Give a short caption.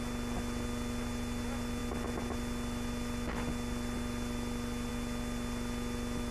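A steady low hum with faint, scattered sharp clicks, some coming in quick clusters of three or four.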